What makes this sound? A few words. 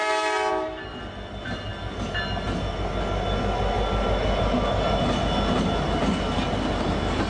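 freight train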